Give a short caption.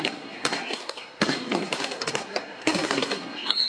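A dense, irregular run of firecrackers cracking and banging, with several high whistles that rise, hold and fall.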